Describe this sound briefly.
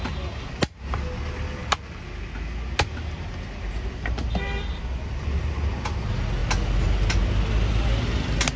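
Busy street ambience.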